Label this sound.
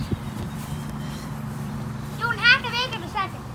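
wiffle ball bat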